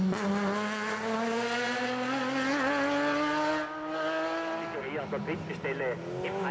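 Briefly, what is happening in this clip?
Racing car engines run hard under full throttle as several hillclimb cars pass one after another. The pitch climbs through each gear and drops at every upshift.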